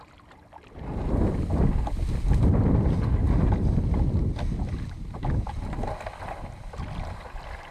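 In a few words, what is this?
kayak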